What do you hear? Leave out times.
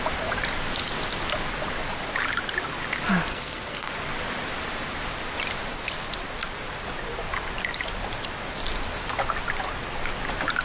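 Canoe paddling on calm water: soft paddle strokes and water drips over a faint hiss, with scattered small clicks.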